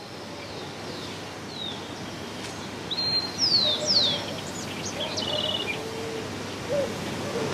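Birdsong over a steady outdoor background hiss that fades up gently: several quick downward-sliding chirps and a short trill about three to four seconds in, then fainter, lower calls.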